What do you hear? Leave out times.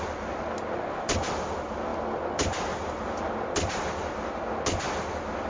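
Pistol gunfire in an indoor range, each shot echoing off the walls.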